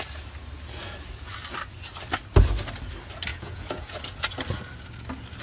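Small handling sounds of hand wiring work: scattered light clicks and rustles of wire and tools, with one louder thump about two and a half seconds in.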